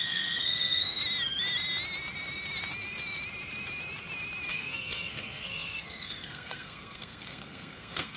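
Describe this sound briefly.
Tea kettle whistling.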